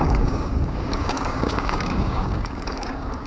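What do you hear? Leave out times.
Pivot Mach 6 full-suspension mountain bike riding fast down a rough dirt trail: tyres rumbling and rattling over the loose ground, with a low rumble throughout.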